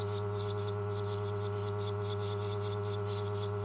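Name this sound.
swallow chicks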